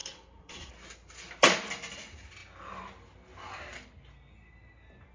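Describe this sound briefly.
Folding cart of a Weber Traveler portable gas grill being tipped down and raised into its cooking position: a series of metal clanks, clicks and rattles from its frame and latches.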